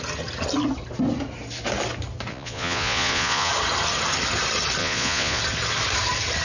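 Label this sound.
water tap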